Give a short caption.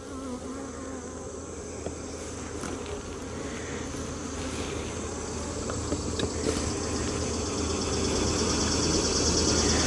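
Honeybees buzzing, the buzz growing steadily louder as the hive is opened and a brood frame is pried up, with a few faint clicks of the hive tool on the wooden frames.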